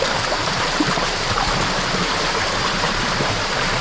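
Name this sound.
stream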